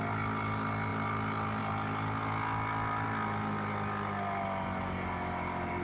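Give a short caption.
TGB quad's engine running under way at a steady cruising speed. The pitch drops as the rider eases off.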